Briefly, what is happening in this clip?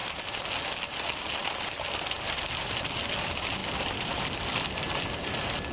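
Thin waterfall streaming down a wet rock face, its water spattering and splashing on the rock in a steady, even hiss.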